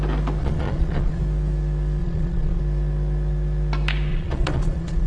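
Steady electrical mains hum, with two sharp clicks about half a second apart a little after four seconds in: a snooker cue striking the cue ball, then the cue ball hitting the object ball.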